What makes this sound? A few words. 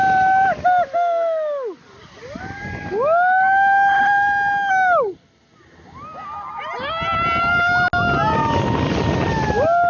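screaming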